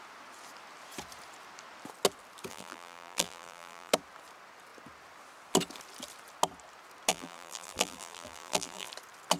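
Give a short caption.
Wood being chopped with a blade.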